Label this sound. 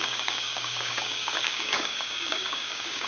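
toy motor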